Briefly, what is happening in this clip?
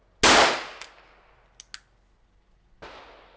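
Nagant M1895 revolver firing 7.62 Nagant PPU factory rounds.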